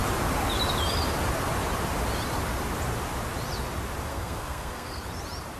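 Forest ambience: a steady background rush with small birds chirping briefly and high, about five times, the whole gradually fading out in the second half.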